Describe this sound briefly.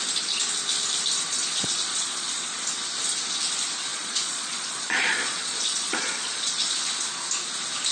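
A thin stream from a kitchen tap running steadily into a stainless-steel sink, with a few brief, sharper splashes as a cat dips its paw into the water to drink.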